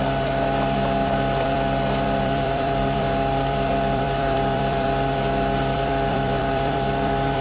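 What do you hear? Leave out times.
Nespresso Vertuo Next coffee machine brewing: a steady mechanical hum from the motor spinning the capsule and the pump, as coffee dispenses into the cup.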